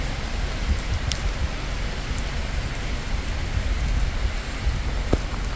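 Steady rain falling on a lake and the surrounding trees and gravel, with a few sharper ticks of drops hitting close by and a low rumble underneath.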